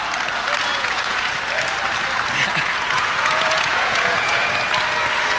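Audience applauding steadily, with a few voices and some laughter among the clapping.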